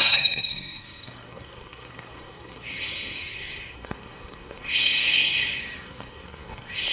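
A single metallic clang near the start that rings on briefly, then three long breathy hisses like a 'shh', about two seconds apart.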